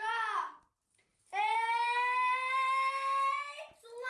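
A boy's voice finishing a short chanted phrase, then holding one long drawn-out note for over two seconds, its pitch rising slightly near the end.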